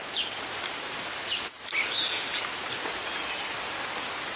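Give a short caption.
Close-up eating sounds: chewing and pulling roasted Muscovy duck meat off the bone, with sharp clicks and mouth smacks in irregular clusters over a steady outdoor hiss.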